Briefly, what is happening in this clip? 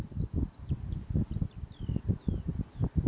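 Field crickets or bush crickets chirring in a steady, high-pitched, unbroken trill, with wind buffeting the microphone in low, gusty rumbles that are the loudest thing heard.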